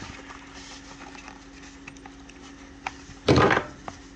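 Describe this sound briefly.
A cardboard knife box handled with faint rustles and taps.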